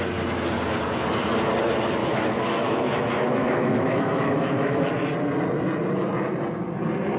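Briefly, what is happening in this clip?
Formation of two jet fighters and a propeller warbird flying past: a loud, steady engine drone whose pitch slowly sinks as the aircraft go by.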